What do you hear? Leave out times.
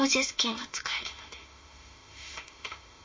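A young woman speaking softly, close to a whisper, in two short phrases.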